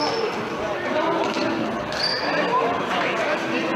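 Futsal game sounds in a sports hall: the ball knocked and bouncing on the hall floor, two short high shoe squeaks, and players' and spectators' voices.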